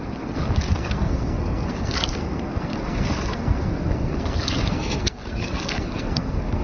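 Wind buffeting the microphone over water lapping and splashing against a boat's hull, with hissy splashes about once a second. The sound drops out briefly about five seconds in.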